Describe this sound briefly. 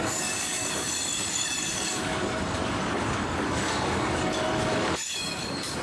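Loaded freight cars (covered hoppers and tank cars) rolling past close by: a steady heavy rumble of steel wheels on rail, with wheels squealing in short intermittent tones and a few sharp clacks over rail joints.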